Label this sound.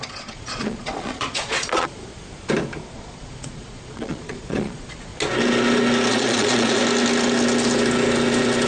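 drill press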